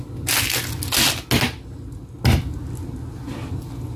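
A small plastic candy wrapper crinkling, four short crackly rustles within the first two and a half seconds.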